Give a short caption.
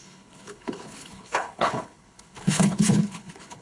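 Hands working a styrofoam box: intermittent scraping and rubbing of the foam.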